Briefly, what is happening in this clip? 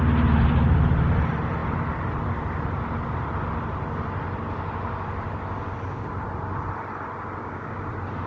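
Motor vehicles going by with a steady rumble.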